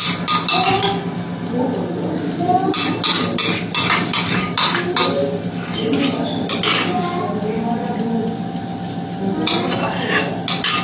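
A metal spoon clinking and scraping against a small ceramic bowl while scooping out tomato sauce. The taps come in quick groups with pauses between.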